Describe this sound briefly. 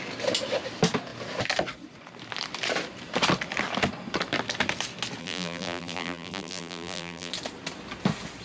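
Food sizzling and crackling in a hot pan, a steady hiss with many irregular pops and clicks.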